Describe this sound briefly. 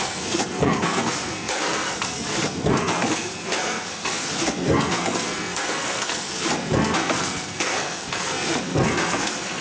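Power press stamping sheet metal.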